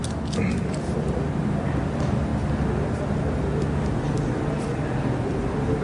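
Steady low rumble of background room noise with a few faint light ticks.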